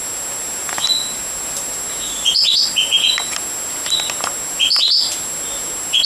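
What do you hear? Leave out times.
European goldfinches of the major race calling in the aviary.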